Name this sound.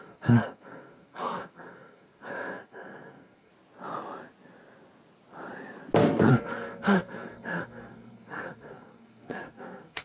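breathing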